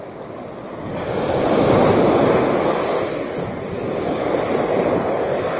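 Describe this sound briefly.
Small waves breaking and washing up a sandy beach, the surf swelling and fading several times.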